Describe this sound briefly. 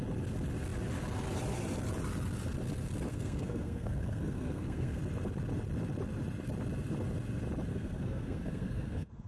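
Single-cylinder Hero HF Deluxe motorcycle engine running steadily while riding along.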